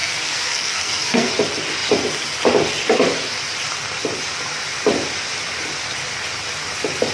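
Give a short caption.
Diced meat sizzling in hot oil in a nonstick frying pan, a steady hiss, while a wooden spoon stirs it. The spoon knocks and scrapes against the pan in several short spells of quick taps.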